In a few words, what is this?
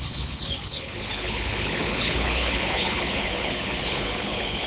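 birds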